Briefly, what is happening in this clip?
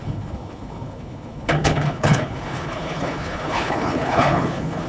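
Wire oven rack rattling and scraping on its metal runners as it is slid into a kitchen oven, with a few sharp metal clanks as it is handled and set in place.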